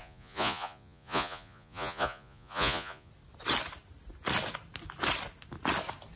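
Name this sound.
slime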